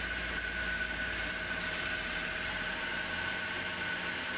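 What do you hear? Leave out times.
Large sawmill band saw running with a steady high whine, sawing timber.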